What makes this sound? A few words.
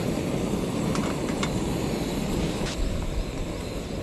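camping stove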